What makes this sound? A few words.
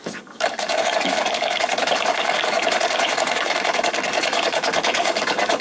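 ratchet wrench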